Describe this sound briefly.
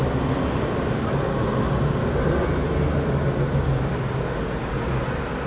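Street traffic ambience.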